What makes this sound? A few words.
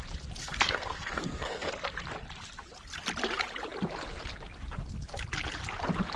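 canoe paddle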